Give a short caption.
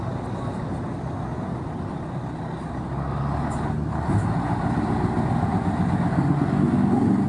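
Heavy trucks with open exhaust pipes driving past at low speed, their diesel engines rumbling and revving.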